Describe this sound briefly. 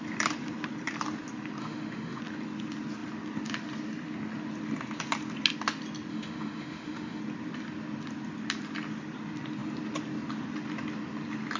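Two cats eating dry kibble from their bowls: irregular crunching and chewing clicks, over a steady low hum.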